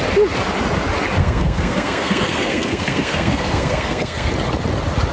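River water rushing around a small boat running a rapid, with wind buffeting the microphone: a steady, loud rushing noise.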